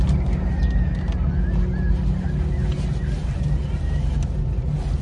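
Steady low rumble inside a parked car, with faint scattered clicks and a brief high chirp about half a second in.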